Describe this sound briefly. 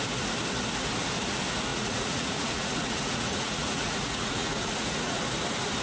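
Steady cabin noise inside a McDonnell Douglas MD-80 airliner descending on approach, the rush of airflow and engine noise heard at a window seat. It holds an even level throughout with no change.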